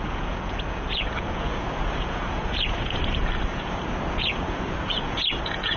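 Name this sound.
bird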